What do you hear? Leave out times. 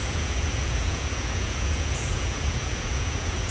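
Forest ambience.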